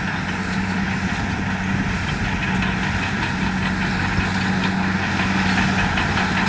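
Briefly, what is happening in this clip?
HBXG crawler bulldozer's diesel engine running steadily under load as the blade pushes a pile of dirt, growing gradually louder as it draws closer.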